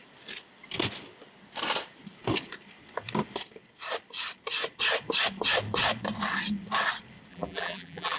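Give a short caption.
A pair of scissors being worked.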